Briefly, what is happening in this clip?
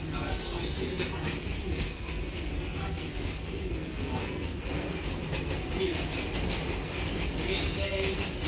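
R46 subway car running along the track, heard from inside the car.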